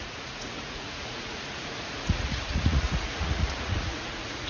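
Steady rain falling around a wooden covered patio, an even hiss of rainfall. A cluster of low thumps comes in about halfway through.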